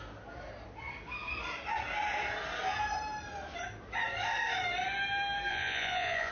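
Roosters crowing: two long crows one after the other, the first starting about a second in and the second just past the middle, each rising and then falling in pitch.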